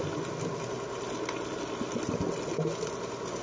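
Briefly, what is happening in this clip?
Underwater ambience during a dive: a steady mechanical hum.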